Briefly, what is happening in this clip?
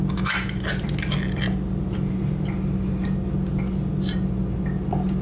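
Kitchenware being handled on a counter: scattered clinks and knocks of a plastic food container, a plate and a small can.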